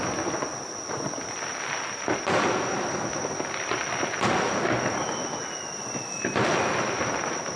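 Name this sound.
fireworks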